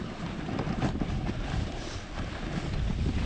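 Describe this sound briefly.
Wind rushing over an action camera's microphone while a snowboard slides and scrapes down a packed, chopped-up piste: a continuous rushing rumble broken by frequent short scrapes of the board's edges on the snow.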